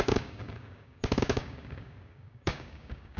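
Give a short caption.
Daytime aerial fireworks shells bursting in a run of sharp bangs, each trailing off in an echo. A few spaced bangs come first.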